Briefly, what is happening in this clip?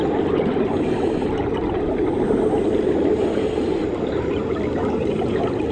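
Muffled underwater ambience of a swimming pool heard through an underwater microphone: a steady, dense low rush of water.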